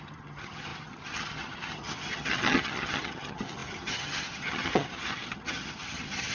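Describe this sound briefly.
Clear plastic zip-top bags crinkling and rustling as they are handled and packed with frozen baked goods, in irregular bursts with short quieter gaps.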